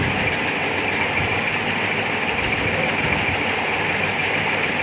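Steady, even mechanical hum with no breaks or changes.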